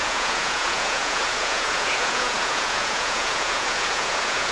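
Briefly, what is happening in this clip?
Whitewater rushing steadily over rocks in a rapid: a loud, even wash of water noise that does not change.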